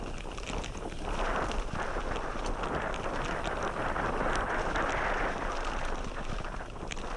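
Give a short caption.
Wind buffeting the microphone and a mountain bike's tyres running over a loose gravel trail, with rattles and clatter from the bike over rough ground.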